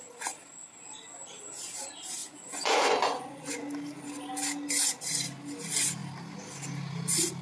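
Hands rubbing and kneading wheat-flour dough on a metal plate, with small clinks of steel utensils. About two and a half seconds in comes one loud clank as a steel bowl is set down, and a low hum runs through the second half.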